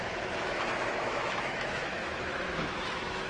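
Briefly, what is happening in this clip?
Steady city street traffic noise, a continuous hum of motor vehicles on the road.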